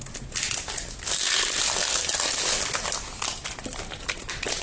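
Foil wrapper of a Panini Adrenalyn XL trading-card pack crinkling as it is handled and opened by hand: dense crackling that starts about half a second in and thickens after a second.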